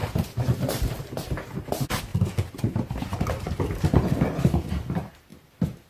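A border collie puppy running across bare wooden floorboards, its paws and claws clattering irregularly, with a person's heavier footsteps on the boards alongside. The clatter dies away about five seconds in.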